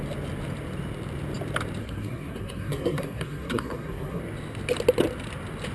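Scattered knocks and rubbing from a GoPro taped to a walking dog's back, over a faint low hum, with a quick cluster of louder knocks about five seconds in.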